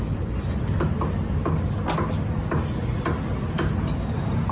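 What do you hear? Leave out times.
A heavy butcher's knife knocking and chopping on a wooden block as a whole chicken is cut up.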